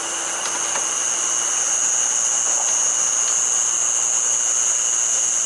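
Insects trilling steadily in a continuous high-pitched tone, with a fainter lower trill beneath it.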